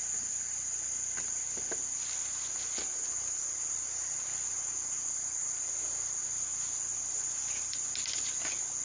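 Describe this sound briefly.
Steady, high-pitched drone of rainforest insects. A few short pitched calls stand out over it.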